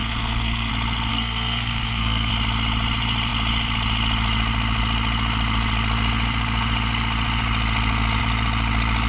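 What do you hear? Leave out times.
Belarus 920 tractor's four-cylinder diesel running steadily under load as it pulls a plough.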